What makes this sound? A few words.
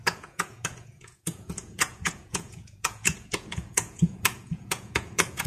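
slime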